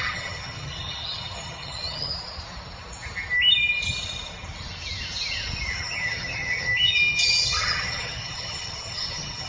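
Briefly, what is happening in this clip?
Wild birds singing and calling.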